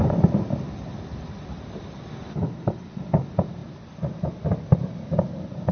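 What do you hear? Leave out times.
Fireworks display.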